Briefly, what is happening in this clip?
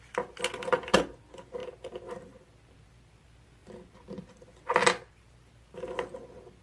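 Handling of a Volkswagen flip-key fob: scattered plastic clicks and small rattles as the release button is pressed and the key blade is folded back into the fob.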